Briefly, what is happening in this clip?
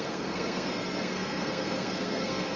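Electric locomotives' cooling blowers and traction equipment running with a steady rushing hum and several thin whining tones.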